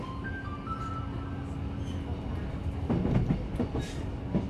Fengshan, kaohsiung - inside the Trains
inside the Trains, Sony Hi-MD MZ-RH1, Rode NT4